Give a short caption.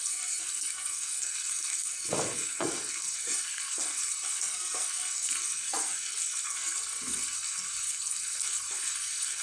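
Potatoes, purple cabbage and chicken simmering in broth in a frying pan, a steady bubbling hiss.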